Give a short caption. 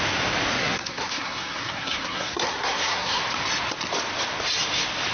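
Tennis balls struck by rackets and bouncing on an indoor hard court.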